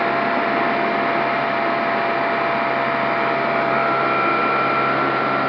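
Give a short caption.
Steady cockpit noise of an electric Sonex Xenos in powered flight: airflow rush over the canopy with the electric motor and propeller running, carrying a few steady whining tones.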